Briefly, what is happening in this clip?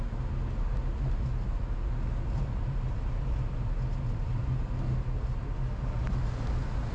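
Rubber-tyred Kanazawa Seaside Line automated guideway train running along its concrete guideway, heard inside the car: a steady low rumble from the tyres and running gear.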